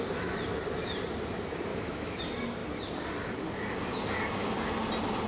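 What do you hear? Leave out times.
An electric-locomotive-hauled passenger train on the move, with an Indian Railways WAG-9H electric locomotive and its coaches.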